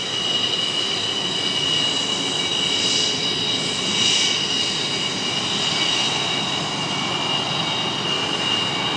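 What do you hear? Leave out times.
MiG-29 fighter's twin jet engines running.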